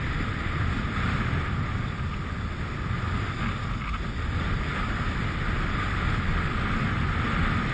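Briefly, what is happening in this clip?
Wind rushing over the microphone of a camera moving downhill, with the steady hiss of sliding over packed snow that swells and fades.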